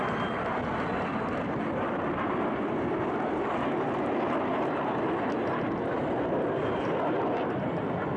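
Jet engine noise from KAI T-50B jets flying overhead: a loud, steady rushing noise that holds without a break.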